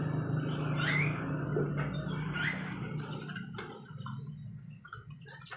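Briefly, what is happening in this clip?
Small caged birds chirping and fluttering inside their wire cages while a feed cup is put in, over a steady low hum.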